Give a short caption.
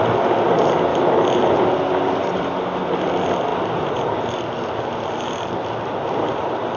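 Inside a Honda Accord Type-S wagon at speed on a wet track: its K24 four-cylinder engine pulls hard under a steady rush of tyre and road-spray noise. The sound slowly gets quieter.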